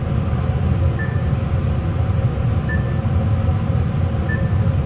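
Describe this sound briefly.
Mitsubishi traction elevator car travelling upward, with a steady low ride hum and rumble throughout.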